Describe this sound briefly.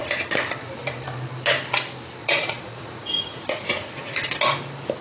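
A metal spoon scraping and clinking against a stainless-steel mixer-grinder jar and steel bowl as thick ground coconut chutney is scraped out of the jar.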